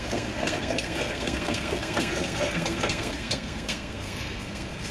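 Pico sewing machine's underside mechanism working, its shafts, links and rack gear giving a steady, rapid, irregular clatter of small metal clicks.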